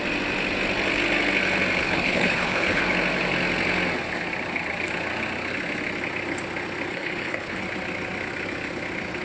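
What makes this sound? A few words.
tractor engine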